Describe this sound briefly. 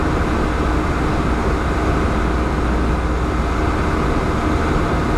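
Motorcycle riding at a steady speed, its engine note held even throughout over a heavy low rumble.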